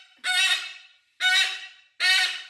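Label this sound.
cockatoo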